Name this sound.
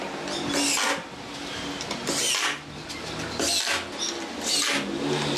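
impact driver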